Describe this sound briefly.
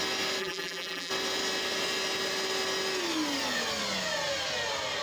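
Hoover SteamVac WidePath carpet cleaner running with a loud, steady motor whine.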